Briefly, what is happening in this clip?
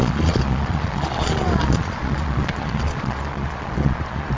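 Child's bicycle with training wheels rolling over asphalt: a steady low rumble with irregular knocks.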